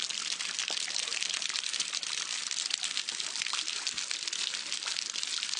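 Water falling in a spray of drops and splashing onto wet flowstone: a steady hiss dense with small splashes.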